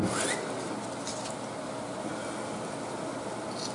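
A single short thump about a quarter second in, as a paper card and scissors are handled on a wooden desk, followed by faint paper handling and quiet room tone.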